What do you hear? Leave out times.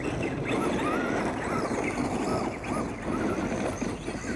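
Traxxas Rustler electric RC truck driving over gravel.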